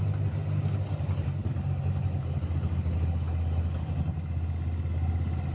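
Diesel engine of a 1550 rice combine harvester running steadily as the machine drives along, a deep, even hum whose note drops a little about one to two seconds in.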